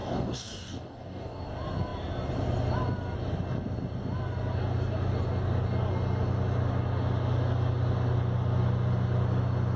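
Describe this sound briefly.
Union Pacific passenger cars rolling slowly past on the rails.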